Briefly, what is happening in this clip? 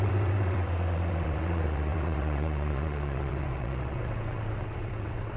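John Deere 4520's turbocharged six-cylinder diesel running hard and steady under the driver's seat.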